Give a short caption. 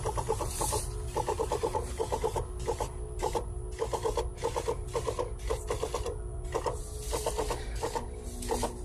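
Knapsack sprayer pump working during spraying: a steady hum with a quick, uneven rhythmic chatter on top.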